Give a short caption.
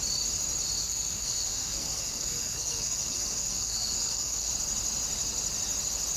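Steady high-pitched insect stridulation, like crickets.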